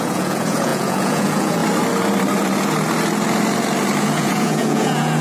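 Two John Deere tractor diesel engines running hard under full load in a tug-of-war, chained together, one straining so hard its front wheels lift; a steady, unbroken engine sound.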